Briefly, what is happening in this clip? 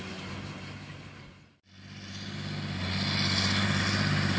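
John Deere 8410 tractor's 8.1-litre six-cylinder turbocharged diesel running steadily under load, pulling a New Holland BigBaler 9080 large square baler that is working through a hay windrow.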